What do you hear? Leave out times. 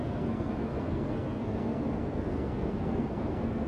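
Steady road and engine noise inside a moving car's cabin, with a faint steady hum.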